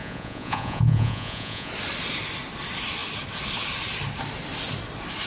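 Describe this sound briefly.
Cotton-gloved hand rubbing back and forth across the seamless membrane surface of an MKC-69P-V1 rugged keyboard in several hissing strokes.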